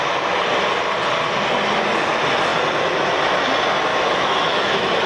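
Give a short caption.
Gauge 1 model train, a steam locomotive hauling tank wagons, running along metal track: a steady rolling noise with no breaks.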